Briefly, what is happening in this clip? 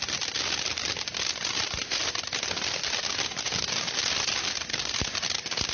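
Ground fountain firework spraying sparks with a loud, steady hiss and dense crackle.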